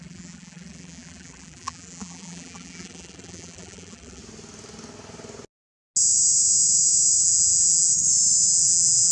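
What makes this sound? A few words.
ambience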